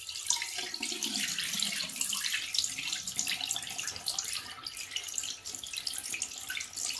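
Blue Windex cleaning solution pouring from a tipped plastic tub into a ceramic bathroom sink, a steady irregular trickle and splash with light gurgling as it runs into the basin.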